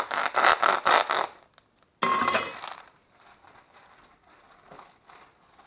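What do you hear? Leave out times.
Kitchen handling noise.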